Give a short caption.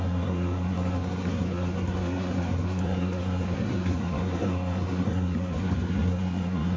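Mitsubishi Fuso Aero Star city bus running, its engine a steady low hum that changes little in pitch.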